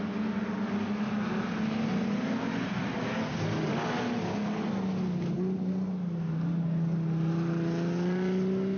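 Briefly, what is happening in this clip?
Street stock sedans running around a dirt speedway oval, several engines at once, their pitch dipping and rising as the cars go round.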